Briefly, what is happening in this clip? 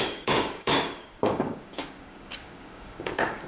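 A hammer striking a screwdriver held against a thin metal fuel pump bracket.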